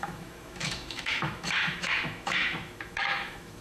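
Celery pieces dropped and pushed into a blender jar: a string of five or six light knocks, each with a short rustle, through the middle seconds. The blender is not running.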